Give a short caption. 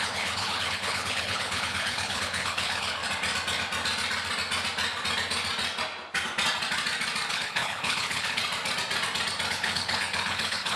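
2005 Harley-Davidson Sportster 883 Custom's air-cooled 883 cc V-twin running at a steady idle through aftermarket exhaust pipes.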